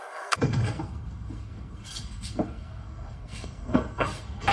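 Metal clunks and knocks from a Mercury 60HP outboard's lower unit being wiggled down off the driveshaft housing and handled, several sharp knocks at irregular intervals. A low steady rumble runs under them from about half a second in.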